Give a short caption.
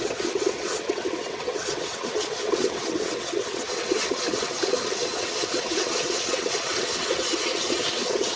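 A soot-blackened metal cooking pot being scoured by hand with a wad of grass and leaves.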